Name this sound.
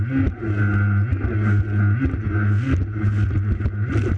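jet ski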